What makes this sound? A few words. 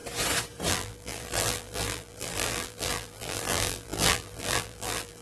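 spatula stirring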